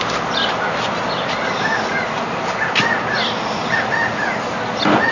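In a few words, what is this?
axe handle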